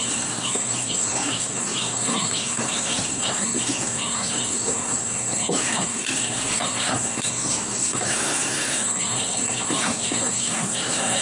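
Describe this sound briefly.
Steady high-pitched insect drone, with faint repeating chirps, and occasional soft clicks and rustles of food being eaten by hand off a banana leaf.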